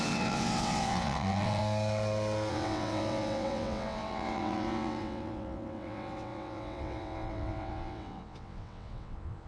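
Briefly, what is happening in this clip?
A large RC airplane's DLE-55 two-stroke petrol engine and propeller in flight.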